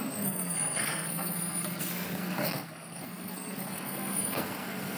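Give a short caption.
Garbage truck's diesel engine running while its side-mounted cart tipper lifts, dumps and lowers a trash cart.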